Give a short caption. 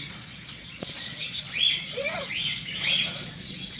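A flock of caged birds chirping, with many short high calls overlapping and rising and falling in pitch.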